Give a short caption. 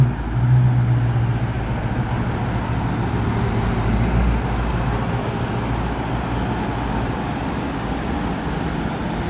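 A convoy of emergency vehicles (fire-brigade trucks, ambulances and vans) driving past one after another: diesel engines running and tyres on the road, with a steady low engine hum.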